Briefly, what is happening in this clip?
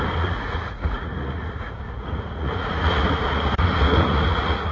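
Strong wind buffeting a kitesurfer's action-camera microphone, mixed with a kiteboard hissing and splashing through foamy whitewater.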